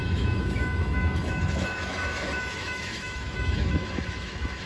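Double-stack container well cars of a freight train rolling past close by, a steady heavy rumble of wheels on the rails with a thin steady high tone running over it.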